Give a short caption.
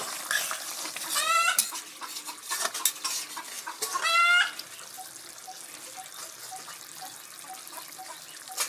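Domestic chickens calling: several loud crowing calls spread through.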